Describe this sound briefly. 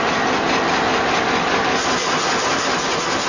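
Log sawmill machine running steadily while its spiked feed rollers drive a pine log through the saw, giving a continuous loud mechanical noise.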